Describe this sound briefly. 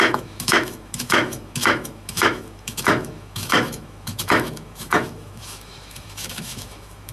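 Kitchen knife cutting an onion on a bamboo cutting board.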